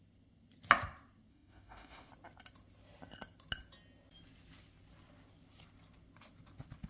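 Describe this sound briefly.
A chef's knife chopping peeled raw shrimp on a wooden cutting board.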